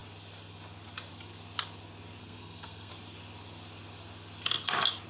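Steady low hum with a few small clicks about a half and one and a half seconds in and a short cluster of clicks near the end: a screwdriver undoing the two screws that hold the laptop keyboard.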